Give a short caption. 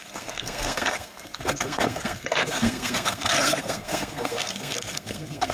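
Rustling and crinkling of shredded paper packing fill, foam wrap and a plastic bag being handled in a cardboard box, in uneven bursts with a few sharper crackles.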